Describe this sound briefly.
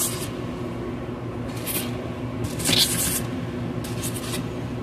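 Sheets of wet/dry sandpaper, blue silicon carbide and tan aluminium oxide, being handled and slid over one another: a string of short papery rustles and swishes.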